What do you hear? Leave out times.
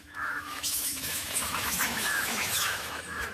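Macaques screeching harshly in a fight.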